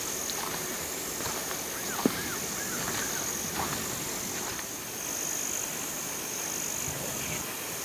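A chorus of insects trilling high and steady in long pulses, with a few short chirps and one sharp click about two seconds in.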